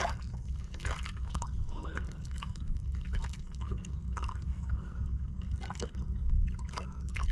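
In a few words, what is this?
water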